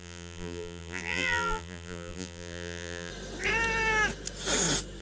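Domestic cat meowing twice while its belly is rubbed: first a short meow, then a longer, even one, followed by a brief breathy noise near the end.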